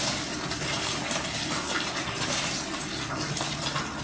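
Wooden spoon stirring a thick, simmering creamy chicken stew in a pot: steady wet stirring sounds.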